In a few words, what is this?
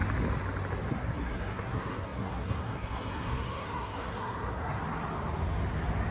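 engine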